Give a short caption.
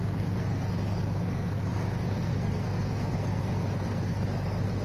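Passenger speedboat's engine running steadily at cruising speed, a loud low drone under a steady rush of wind and water.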